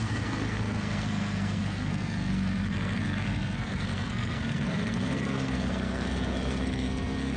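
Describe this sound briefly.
Small outboard motor on a small boat running.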